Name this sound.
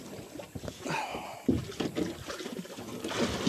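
alligator hunting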